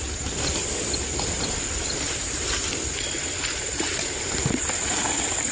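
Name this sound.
crickets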